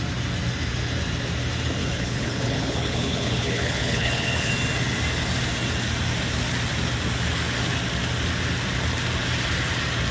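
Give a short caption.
N scale model passenger train running on the layout: a steady whir of the Kato-mechanism E8 locomotives' motors and the cars' wheels rolling on the track, over a low hum, with a faint high whine later on.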